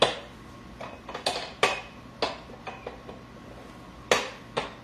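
Steel adjustable weight bench being adjusted, its backrest frame and adjustment mechanism giving a series of sharp metallic clanks and clicks, about eight in all and irregularly spaced.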